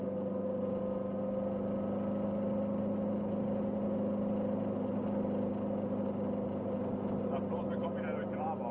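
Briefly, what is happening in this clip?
Goggomobil microcar's air-cooled two-stroke twin engine running at a steady cruising speed, heard from inside the small cabin. The engine note holds level with little change in pitch.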